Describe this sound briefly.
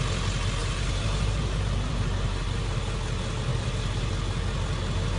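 A vehicle engine idling steadily.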